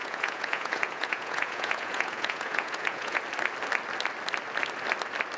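Large audience applauding, a steady, dense clatter of many hands clapping.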